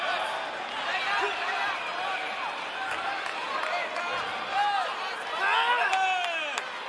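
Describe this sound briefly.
Many spectators' voices shouting and calling out at once during a taekwondo bout.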